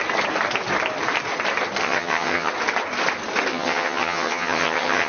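Audience applauding steadily, many hands clapping in a dense, continuous patter.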